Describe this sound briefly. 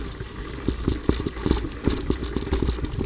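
Mountain bike ridden fast down a dirt forest trail: tyres crunching over the ground and the bike rattling and knocking irregularly over bumps, with wind rumbling on the camera's microphone.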